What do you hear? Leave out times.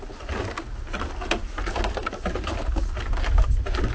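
Footsteps and trekking-pole tips knocking on a snow-dusted wooden boardwalk and steps, an irregular patter of light taps over a low rumble.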